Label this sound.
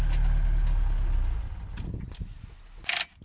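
vehicle engine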